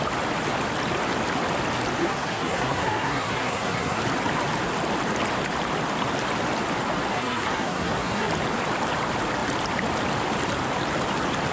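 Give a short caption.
Shallow, rocky stream flowing over stones right at the microphone: a steady wash of running water.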